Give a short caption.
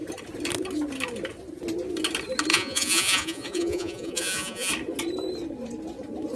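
A loft of domestic fancy pigeons cooing: many low, wavering coos that overlap into a continuous chorus.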